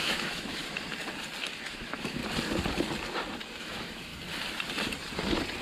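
Mountain bike riding down a leafy, loose dirt trail: wind rushing over the microphone, with tyre noise and scattered knocks and rattles from the bike.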